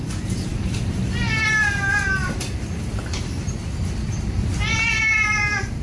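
Maine Coon cat meowing while being lathered in a bath: two drawn-out meows, each about a second long and sliding slightly down in pitch, about three and a half seconds apart, then a shorter, lower call at the very end.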